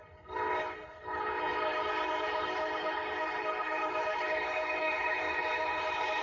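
Ex-Conrail GE Dash 8 locomotive's multi-note air horn sounding for a grade crossing: the end of one blast, a short blast about half a second in, then a long blast of about five seconds. Under it runs the low rumble of the approaching freight's diesel locomotives.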